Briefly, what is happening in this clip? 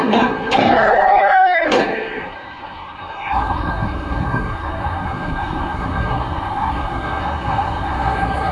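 Wind buffeting the microphone over the steady noise of motorway traffic.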